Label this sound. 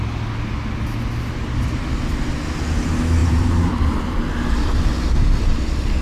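traffic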